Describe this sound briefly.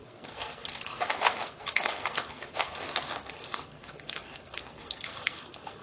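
Close chewing and crunching of dry Lucky Charms cereal and its hard marshmallows, eaten by hand from the box without milk.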